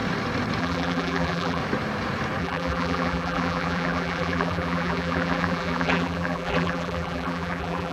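Car engine running steadily at low revs, with two short clicks about six seconds in.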